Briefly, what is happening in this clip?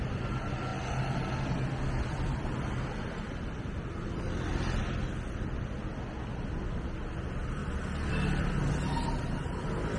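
Street traffic: motor vehicles pass one after another over a steady low rumble.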